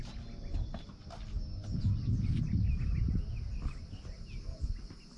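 Rural outdoor ambience: small birds chirping over a steady high insect drone, with a low rumble swelling in the middle.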